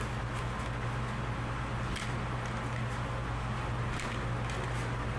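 Steady low hum, with two faint clicks about two seconds apart.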